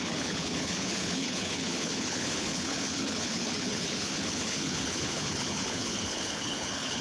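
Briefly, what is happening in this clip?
An EP07 electric locomotive hauling a train of PKP Intercity passenger coaches runs into the station along the platform.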